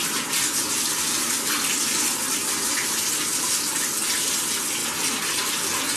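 Bathtub faucet running full, water gushing steadily into the tub to fill it for a dog's bath. It starts suddenly and keeps an even, heavy rush.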